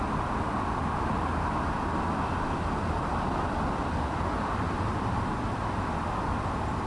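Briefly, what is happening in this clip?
Steady outdoor rumble with no breaks, with a few faint high chirps here and there.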